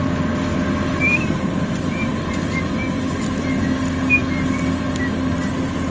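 Kubota DC-93 combine harvester running steadily as it cuts lodged rice, a constant machine hum. A series of short high chirps comes over it between about a half and four and a half seconds in, the loudest near the end of that run.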